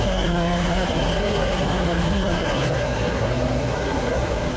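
Mobile crane's diesel engine running steadily, with a faint high whine over it. About two and a half seconds in, its note drops and gets slightly quieter as the whine fades out.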